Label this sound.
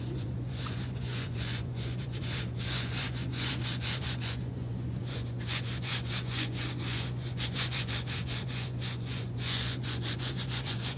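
paintbrush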